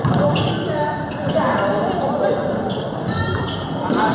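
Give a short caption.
Basketball dribbled and bouncing on a gym floor during play, a string of short thuds, among voices of players and spectators in a gymnasium.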